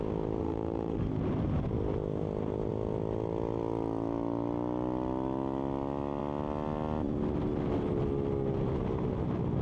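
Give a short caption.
Stomp 140 pit bike's single-cylinder four-stroke engine at racing speed from on board, the revs repeatedly climbing through the gears and dropping off sharply into corners, with wind rush throughout.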